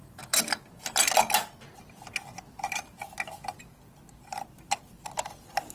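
Small metallic clicks and taps as the chrome cover of a Harley-Davidson Knucklehead ignition timer and its clamp are handled and seated by hand. The clicks come irregularly, several a second, with a louder cluster about half a second in.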